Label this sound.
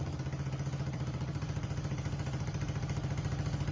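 motorcycle engine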